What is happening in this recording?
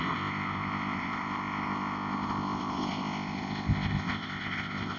Sound effects > Vehicles
car passing 9
car, drive